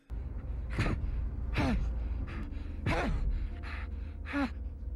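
A man gasping and grunting in four short, strained breaths over a deep, steady low rumble from a film soundtrack.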